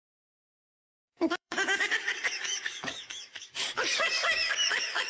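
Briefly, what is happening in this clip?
High-pitched laughter in quick pulses: a short burst, a break of dead silence.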